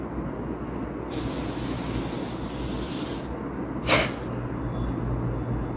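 A person's breath through the nose: a soft breathy hiss for about two seconds, then one short, sharp sniff about three and a half seconds in.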